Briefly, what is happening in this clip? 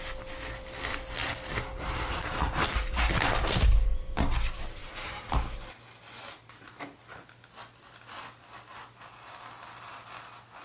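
Craft knife slicing through EVA foam along a paper template, in irregular short scraping strokes.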